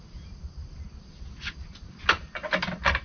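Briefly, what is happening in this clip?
A wooden porch post knocking and scraping as it is stood up and worked into place under the porch roof beam: scattered single knocks.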